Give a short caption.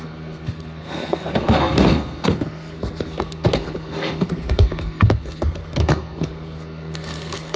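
Plastic zip-top bags of car parts crinkling and rustling while they are dug through in a plastic storage bin.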